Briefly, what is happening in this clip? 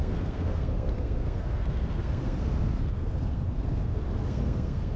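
Wind buffeting the microphone of a camera carried by a skier going downhill, a steady low rumble with no let-up.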